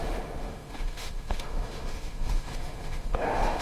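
Cardboard trading cards rustling and sliding against each other as they are leafed through by hand, with a couple of light flicks.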